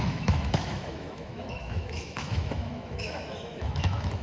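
A ball thudding and bouncing on a hard court floor, several sharp impacts a second or so apart, with players' voices calling out.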